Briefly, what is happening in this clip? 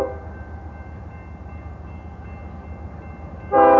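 BNSF freight locomotive horn blowing.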